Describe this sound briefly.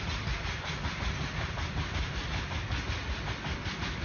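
Goods train of open-top freight wagons rolling past, wheels clattering on the rails over a steady low rumble.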